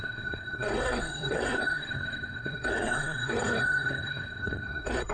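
Telephone ringing in a double-ring pattern: two pairs of short rings with a pause between them, then a few clicks near the end as the corded handset is picked up.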